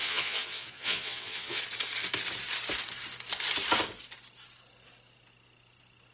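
Packaging crinkling and rustling as fan blades are handled and unwrapped, for about four and a half seconds. After that only a faint steady hum remains.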